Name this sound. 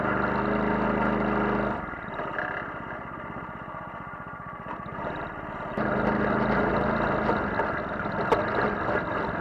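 buggy engine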